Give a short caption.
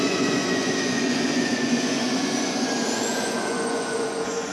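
Simulated jet turbine sound from the Dymond USA sound system's exciters: a loud whine of several high steady tones over a rushing noise.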